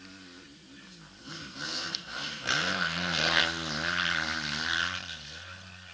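An engine running nearby, swelling in level about one and a half seconds in and fading near the end, its pitch wavering slightly.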